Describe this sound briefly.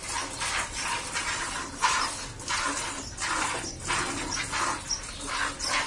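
Hand milking a cow.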